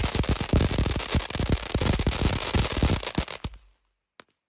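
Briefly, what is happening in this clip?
Magnum Crackling Bizar Fountain firework burning: a loud, dense rapid crackle over a steady hiss of spraying sparks.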